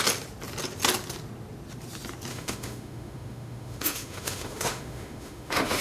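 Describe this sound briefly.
Handling noises as a keyboard is unpacked: a cardboard box and a zippered carry case being opened and moved, with rustling, scraping and light knocks in irregular bursts and quiet gaps between them.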